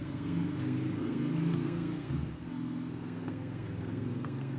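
A low engine drone whose pitch wavers and dips briefly about two seconds in before picking up again, with a few faint clicks of a plastic waterproof camera housing being handled.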